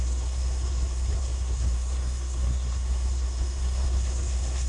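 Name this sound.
hum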